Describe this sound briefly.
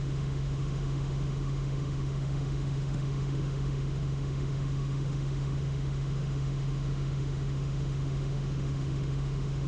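Helicopter in flight: a loud, steady drone of engine and rotor with a constant low hum that does not change.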